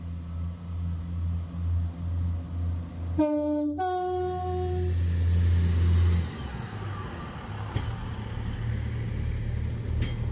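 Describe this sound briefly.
Pacer diesel railbus pulling away under power, its underfloor engine giving a steady low drone.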